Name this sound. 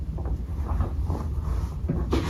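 paper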